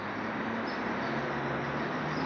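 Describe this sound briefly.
Heavy diesel trucks running close by.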